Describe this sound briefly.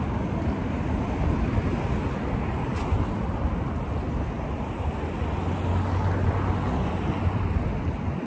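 Steady road traffic noise from cars driving past on a busy city avenue.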